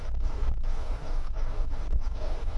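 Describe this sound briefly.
Steady engine drone and road noise heard inside the cab of a heavy vehicle cruising on a highway, deep and constant without gear changes or breaks.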